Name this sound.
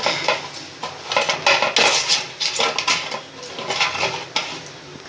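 frying fish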